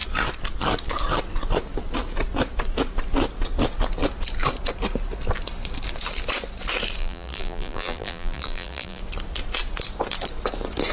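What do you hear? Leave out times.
Close-miked eating of soy-marinated raw prawns: wet chewing and sucking, with many small clicks and crackles as the shells are peeled and bitten.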